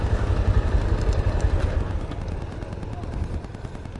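Motorcycle engine running under the rider, with a low rumble of wind on the microphone; it gets quieter about two seconds in.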